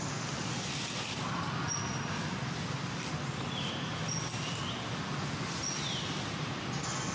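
Outdoor ambience with short, high, thin animal chirps repeating every second or two, a few of them falling in pitch, over a steady low hum.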